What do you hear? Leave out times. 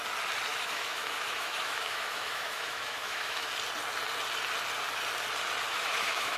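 Chuck roast with onions and garlic sizzling as it sears in the pot of a Cuisinart 3-in-1 multicooker.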